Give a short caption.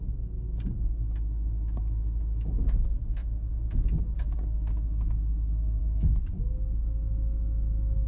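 Pickup truck engine running, heard from inside the cab, as the truck is driven and parked.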